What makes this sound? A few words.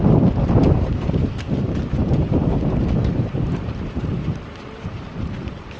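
wind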